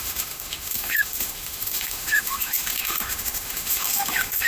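Young Pekin ducks peeping in short, scattered calls as they feed, with faint clicks in between.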